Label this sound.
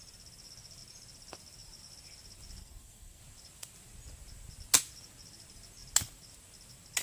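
insects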